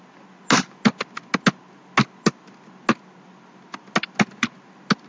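Typing on a computer keyboard: about fifteen short key clicks in quick, irregular runs, starting about half a second in.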